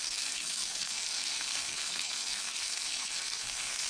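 Bacon sizzling in a frying pan on a Coleman camping stove: a steady hiss as the rashers are turned with metal tongs.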